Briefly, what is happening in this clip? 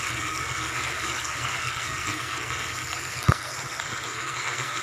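Steady cooking hiss from a wok of chicken in vinegar-and-soy adobo marinade heating on the stove.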